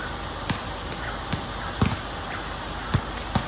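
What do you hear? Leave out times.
Basketball being dribbled on a hard court.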